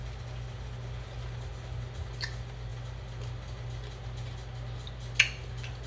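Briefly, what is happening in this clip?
Metal spoon clinking and scraping against a glass bowl while eating a thick açaí smoothie bowl.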